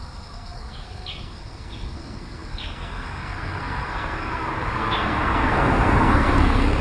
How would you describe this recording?
Birds singing, Traffic Sound, Funeral, At the roadside, Sony PCM D50+ Soundman OKM II